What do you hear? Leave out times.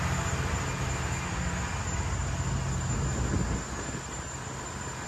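Passenger ferry under way: a steady low engine drone with rushing water from the wake and wind on the microphone.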